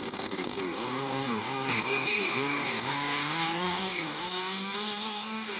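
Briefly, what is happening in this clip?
Small two-stroke engines of radio-controlled racing cars, a petrol HPI Baja 5B and a nitro Kyosho GT2, revving up and down under throttle, their pitch rising and falling over and over.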